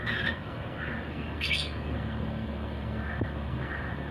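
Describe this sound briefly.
Lovebirds giving short, harsh squawking chirps: a few single calls.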